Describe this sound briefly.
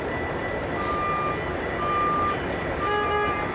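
Rail yard ambience: a steady low drone of diesel locomotives with a thin high whine over it, and a long run of short repeating beeps.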